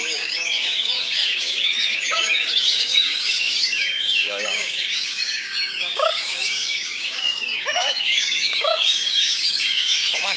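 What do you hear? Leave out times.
Caged oriental magpie-robins (kacer) singing at the same time, a dense chorus of overlapping whistled phrases that never lets up. People's voices murmur underneath.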